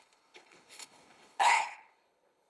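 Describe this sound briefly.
Mameshiba (small Shiba Inu) barking, alert barking out of an open window at something outside.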